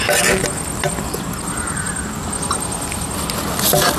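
A few sharp clinks and knocks of utensils being handled, some with a brief ring: a cluster at the start, a single knock about a second in, and another cluster near the end.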